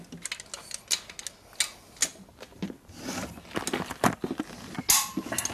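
Irregular metallic clicks and clinks of hand tools on engine parts as bolts are tightened on a Harley-Davidson shovelhead engine.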